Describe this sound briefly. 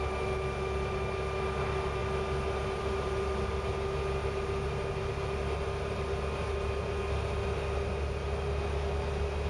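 Land Rover Series 3 on the move, heard from inside the cab: engine and freshly rebuilt drivetrain running steadily with a constant whine over the road noise.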